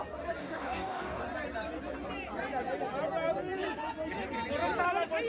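A crowd of many people talking over one another: a steady babble of overlapping voices.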